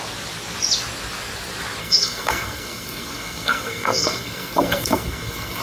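A small bird giving short high chirps every second or so over quiet outdoor ambience, with a few sharp clicks and knocks from handling in a wooden boat.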